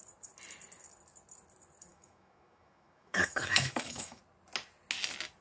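A cat's claws and paws scrabbling on a corrugated-cardboard scratcher and batting a wand toy: soft scratchy rustles at first, then a burst of loud scraping and knocks about three seconds in, and a few shorter scrapes near the end.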